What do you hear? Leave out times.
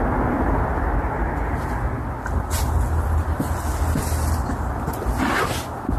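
A few short, faint scrapes and knocks from a garden fork working compost in a wooden bin, over a steady low background hiss.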